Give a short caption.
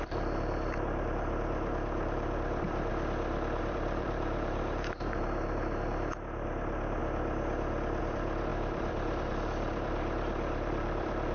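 Steady drone of an idling vehicle engine.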